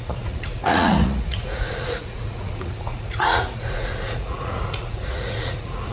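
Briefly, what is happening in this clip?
Close-miked chewing of pani puri.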